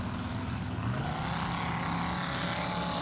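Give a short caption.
Mud trucks' engines revving hard as they drive through a mud pit, the pitch climbing, holding and dropping off several times as the vehicles accelerate and ease off.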